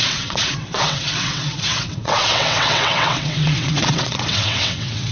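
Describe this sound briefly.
Hands squeezing and kneading damp sand-cement mix in a plastic tub: wet crunching and crackling with scattered sharp clicks.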